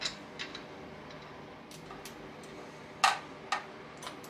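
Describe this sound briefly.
Light metallic clicks of a ratchet and socket working the alternator pivot bolts on an Austin Metro's A-series engine, with a 13 mm socket standing in for a half-inch one.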